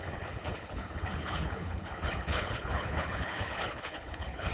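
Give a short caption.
Bombardier Flexity 2 tram passing close by: its wheels run along the rails with a low rumble and a run of sharp clicks as it goes past.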